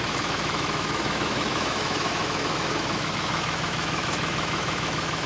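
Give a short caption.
Massey Ferguson tractor's diesel engine running steadily while the tractor is driven.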